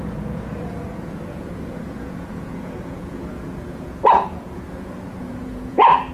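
Two sharp single barks from a small dog, about two seconds apart in the second half: wary barks at an unfamiliar toy dog.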